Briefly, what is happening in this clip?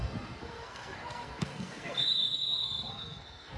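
Basketball game in a large gym: a ball bouncing on the hardwood court at irregular intervals, with indistinct shouts from players and onlookers and a few short high squeaks.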